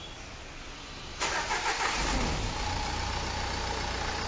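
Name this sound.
car engine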